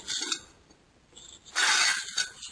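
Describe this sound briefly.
Corrugated plastic washing-machine drain hose knocking and scraping against an enamel basin as it is handled: a series of separate clinks and scrapes.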